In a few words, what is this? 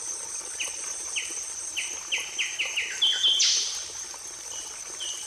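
bird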